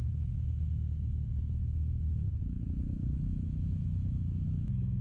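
Vehicle engine running steadily at low revs, close and loud; its pitch rises a little about halfway through and shifts suddenly near the end.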